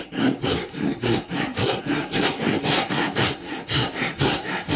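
Brass-backed dovetail saw cutting a narrow kerf down the end of an oak drawer-pull tenon, in quick, even back-and-forth strokes of about four or five a second.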